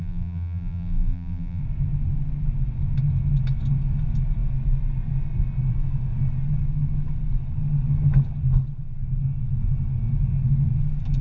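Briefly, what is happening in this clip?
Steady low rumble of a car's engine and tyres driving in slow city traffic.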